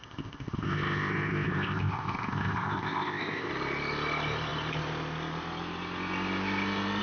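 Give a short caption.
KTM Duke 390 motorcycle's single-cylinder engine idling with a quick, even pulse.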